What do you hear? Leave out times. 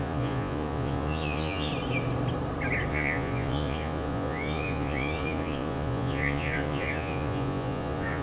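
Songbirds chirping.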